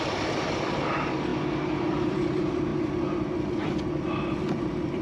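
Semi-truck diesel engine idling with a steady drone.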